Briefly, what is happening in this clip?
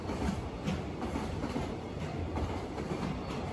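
A Japanese level-crossing alarm rings in a steady, pulsing two-tone beat.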